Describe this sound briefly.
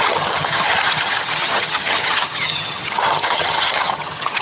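Dry leaf litter rustling and crunching in irregular bursts under monkeys walking over it.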